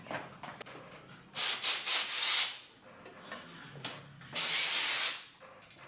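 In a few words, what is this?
air blow gun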